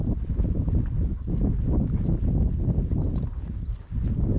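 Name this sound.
wind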